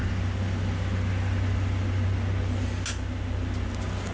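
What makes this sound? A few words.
engine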